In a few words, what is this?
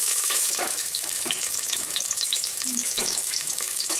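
frying garlic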